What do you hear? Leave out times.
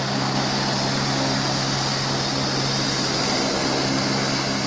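Helicopter turbine and rotor running steadily: an even engine drone with a constant high turbine whine.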